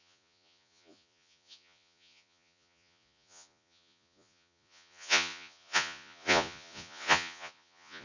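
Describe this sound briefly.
Wooden branches being broken.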